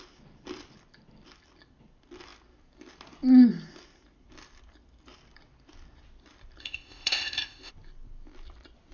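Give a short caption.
Close-miked chewing of a fried taco empanada.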